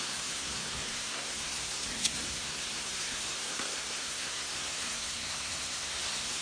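Rain mixed with small hail pelting the ground: a steady hiss dotted with sharp ticks of hailstones striking, the loudest a single clack a little over two seconds in.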